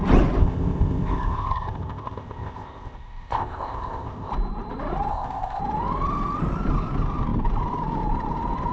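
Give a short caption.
Large RC car's motor and drivetrain whining, the pitch rising and falling with throttle and speed, over the rumble of its tyres on paving and snow.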